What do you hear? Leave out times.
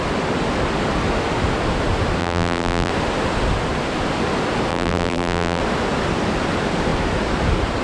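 Small waterfall: water pouring and splashing onto rock in a steady, even rush.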